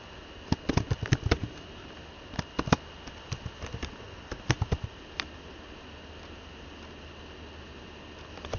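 Computer keyboard keys clicking in quick, irregular runs while a short word is typed, then a couple of mouse clicks near the end, over a steady faint hum.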